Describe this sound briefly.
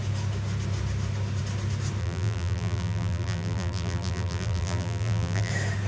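Graphite pencil scratching on paper in many short, quick sketching strokes, over a steady low hum.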